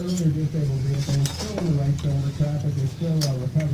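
A few light metallic clicks and clinks as a chainsaw's big-bore cylinder and crankcase are picked up and handled, over a faint voice talking in the background.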